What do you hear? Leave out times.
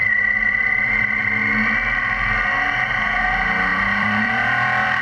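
BMW K 1600 GTL's inline six-cylinder engine running steadily while the motorcycle is ridden at speed.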